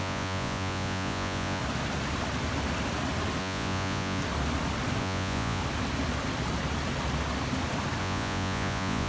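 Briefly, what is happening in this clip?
Waterfall pouring down a rock wall into a pool: a steady, even rush of falling and splashing water.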